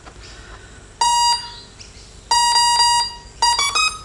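Brushless ESC startup tones, sounded through the motor as the battery is connected: one beep, then a run of closely spaced beeps, then a short rising pair of notes near the end. The tones signal that the ESC has powered up and armed with the throttle at zero, a happy sound telling that all is good.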